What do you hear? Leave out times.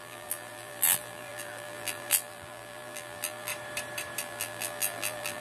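Stick welding on a steel motorcycle swing arm. The arc crackles in short strikes.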